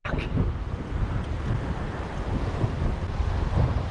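Wind buffeting the microphone over surf washing onto a sandy beach, a steady rushing noise with a heavy low rumble. It begins after a split-second dropout to silence.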